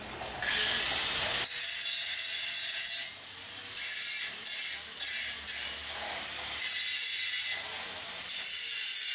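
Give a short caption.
Handheld angle grinder grinding a square-tube steel frame.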